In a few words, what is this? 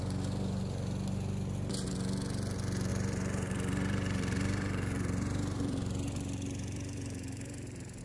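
lawn mower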